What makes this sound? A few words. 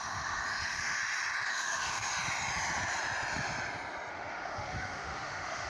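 model jet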